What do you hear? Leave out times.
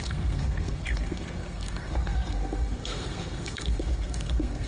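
Close-up chewing of raw oyster: soft wet mouth sounds.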